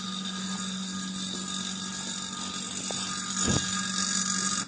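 Electric refrigerant vacuum pump running with a steady hum and hiss, evacuating a car's air-conditioning system after its compressor has been refitted.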